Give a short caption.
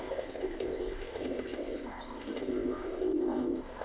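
Domestic pigeons cooing continuously in a loft, several birds overlapping in a low, wavering murmur.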